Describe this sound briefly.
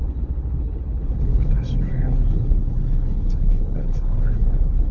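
Car interior while driving: a continuous low engine and road rumble.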